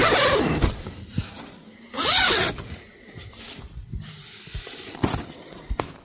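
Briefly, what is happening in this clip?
A nylon tent's door zipper being pulled and the tent fabric and mesh rustling in several scratchy bursts as someone moves through the door of an REI Half Dome 2 tent.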